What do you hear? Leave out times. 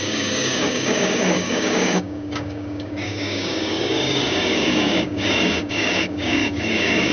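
Wood lathe turning a wooden blank while a hand-held turning tool cuts it: a steady, noisy scraping cut over the lathe motor's low hum.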